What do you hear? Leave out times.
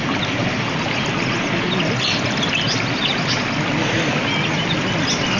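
Steady rushing background noise like a running stream, with faint short high chirps scattered through it.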